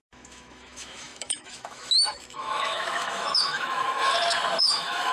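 A three-angle valve-seat cutter cuts into a hardened intake valve seat of a truck diesel cylinder head. There are a few light clicks at first, then from about halfway a steady scraping, ringing squeal of the tool taking metal off the seat, with a sharper squeak about every second and a quarter.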